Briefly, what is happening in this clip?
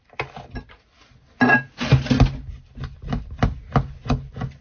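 Kitchen knife chopping food on a cutting board: a fast run of strokes.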